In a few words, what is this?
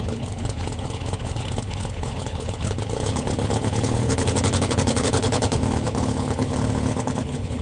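car engine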